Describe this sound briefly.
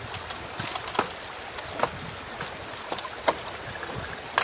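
Shallow stream water running, with splashing as water is poured over a hand sluice box and as someone wades through the shallows.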